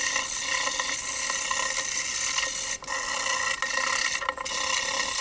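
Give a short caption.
Sandpaper rubbed back and forth by hand over the rusty steel breast plate of an old breast drill to take the rust off, a continuous scraping.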